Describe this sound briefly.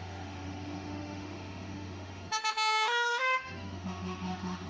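Heavy diesel truck and bus engines running steadily as they climb a steep hairpin bend.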